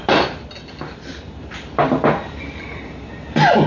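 A man coughing in three short bouts, the middle one a double cough.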